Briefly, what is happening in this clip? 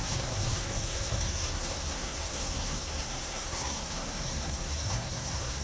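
Umbrella-jet (bell) fountain nozzles running, their thin domes of water falling back and splashing steadily into a shallow pool.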